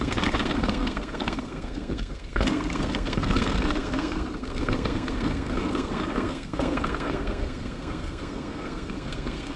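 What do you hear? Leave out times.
Mountain bike ridden down a dirt-and-rock trail: a steady rumble of tyres and wind on the microphone, with rattling from the bike and a sharp knock now and then as it hits rocks.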